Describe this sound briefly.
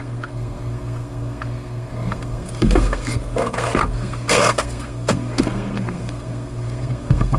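Small clicks and taps of hand soldering work on a circuit board, as the soldering iron and solder wire are handled.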